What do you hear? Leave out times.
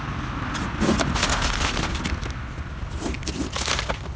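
Masking tape being peeled by hand off the edges of a headlight lens.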